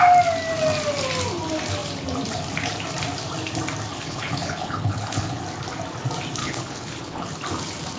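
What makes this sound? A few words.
bathtub faucet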